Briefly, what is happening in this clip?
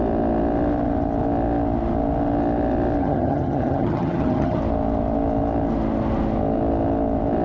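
Motorcycle engine running under way on a gravel road.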